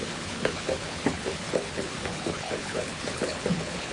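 Pouring rain: a steady hiss with many quick, close taps several times a second.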